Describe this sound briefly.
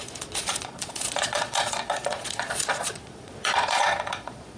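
Bobbin case being fitted into the hook race of a Kenmore 158.1030 sewing machine: a string of small metal clicks and clinks at uneven intervals, some in quick little clusters.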